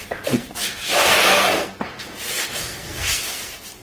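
Rustling and shuffling of a man in a tracksuit and slides getting down onto a laminate floor: a loud rustle lasting about a second near the middle, then softer rustles and a dull thump as he lands in a push-up position.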